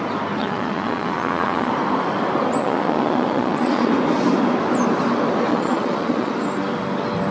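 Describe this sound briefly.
Outdoor field ambience: a steady background hiss with scattered short, high bird chirps.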